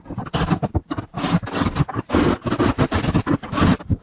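Irregular scratching, scraping and clicking as the steering wheel's mounting hardware on a plywood helm is handled and worked on by hand.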